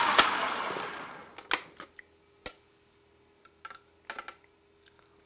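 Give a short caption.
Food processor blending a gastrique of chopped red bell peppers, shallot and orange juice.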